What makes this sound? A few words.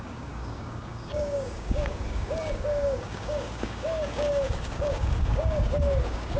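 pigeon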